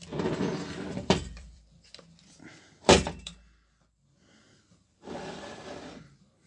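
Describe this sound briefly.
Clunks, knocks and scraping as a chainsaw is handled, turned over and shifted on a metal workbench while a plastic handle part is taken off. There are a few sharp knocks.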